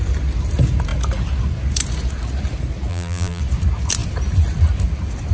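Dry twigs crackling and snapping as a small kindling fire catches in a clay stove: a few sharp snaps spaced well apart over a low steady rumble.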